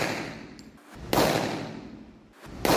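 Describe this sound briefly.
Clicks and clacks of a .45 pistol being handled.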